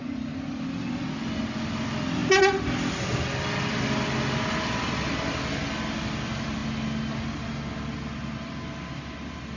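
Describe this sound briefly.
Side-loading garbage truck with a Bucher body approaching, its diesel engine growing steadily louder as it nears.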